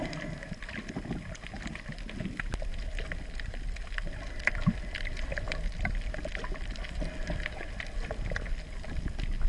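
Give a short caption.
Muffled underwater water noise picked up by a GoPro Hero3 Black inside its waterproof housing.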